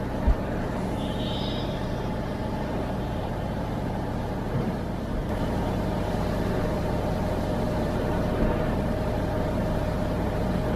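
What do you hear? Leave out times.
Steady low rumble of a car driving on a wet road, heard from inside the cabin.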